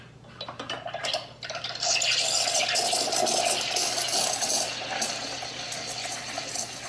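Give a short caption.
Ascaso Dream espresso machine's steam wand steaming milk in a stainless pitcher.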